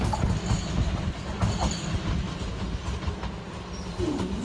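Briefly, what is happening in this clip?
A Class 377 Electrostar electric train running away over the track, its wheels clicking over rail joints and points as its rumble slowly fades.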